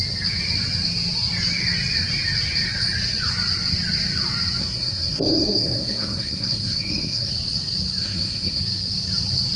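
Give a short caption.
Steady high-pitched insect chorus over a low background hum.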